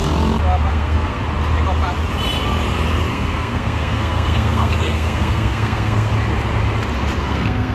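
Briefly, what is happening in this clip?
Road traffic from a busy city street: cars and motorcycles running past in a steady low rumble.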